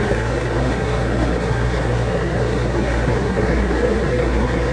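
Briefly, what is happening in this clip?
Socata TB-9 Tampico light aircraft's four-cylinder piston engine and propeller droning steadily in cruise, heard inside the cabin.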